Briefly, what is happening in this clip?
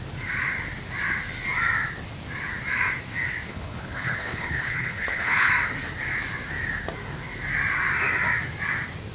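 Pencil scratching on paper in short, uneven strokes, faint and close up.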